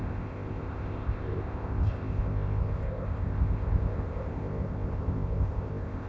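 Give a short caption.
Strong, gusty wind rumbling, mixed with steady road traffic, including the engines of heavy trucks passing.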